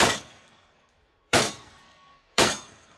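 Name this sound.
rifle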